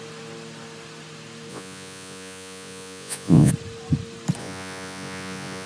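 A steady low hum, with a short cluster of knocks and clicks about three seconds in; the loudest is a heavy thump.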